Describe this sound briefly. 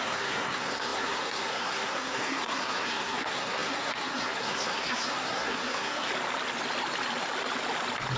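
Steady rushing of a forest stream.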